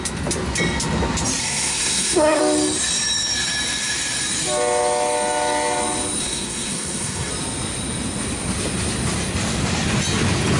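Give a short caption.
A freight train led by GE diesel locomotives approaches and passes. The lead unit sounds its air horn long, short.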